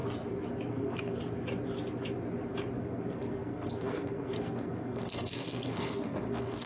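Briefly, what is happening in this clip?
Flaky croissant being torn apart by hand and chewed: faint, scattered crackles of crisp pastry.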